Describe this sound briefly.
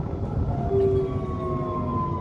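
Frankfurt tram running with a steady low rumble, its electric drive whining in several tones that fall slowly in pitch as it slows into a stop. Heard from inside the car.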